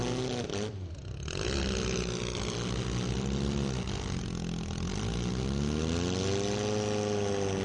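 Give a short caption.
Compact demolition derby car's engine revving up and down over and over, each rev rising and falling in pitch.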